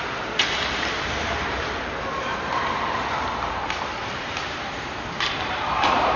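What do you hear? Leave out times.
Live ice hockey play heard from the stands of a large, mostly empty rink: indistinct shouting voices come and go, broken by scattered sharp knocks of sticks and puck against the ice and boards.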